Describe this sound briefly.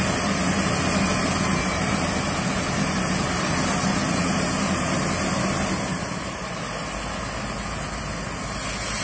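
A Komatsu wheel loader's diesel engine running steadily while its arms raise the bucket.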